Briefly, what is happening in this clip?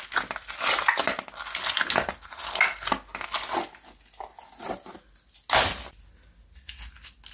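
Bead-filled slime being squeezed and pulled out of plastic tubs and dropped into a bin lined with a plastic bag. There are irregular sticky clicks and rustling in stretches, broken by about four sharp, louder knocks.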